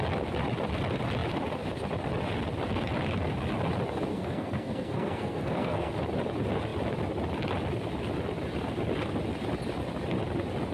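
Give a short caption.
Passenger express train running at speed, heard from aboard the coach: a steady rumble of the running train with wind rushing over the microphone.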